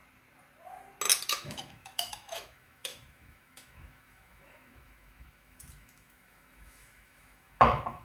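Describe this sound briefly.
Metal spoon knocking and clinking against a stainless steel pressure cooker pot as paste is scraped off into it.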